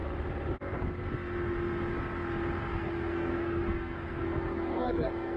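Outboard motor driving an open wooden fishing boat along at a steady speed, with one short dropout in the sound about half a second in.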